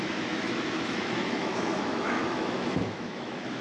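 Hand-operated metal pastelillo presses being folded shut over filled dough rounds, with one sharp click about three seconds in. A steady noise runs throughout.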